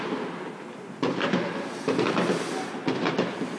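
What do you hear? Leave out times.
Fireworks display.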